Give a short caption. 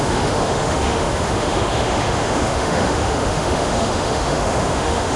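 Steady low outdoor background rumble with no distinct events, and faint high bird chirps now and then.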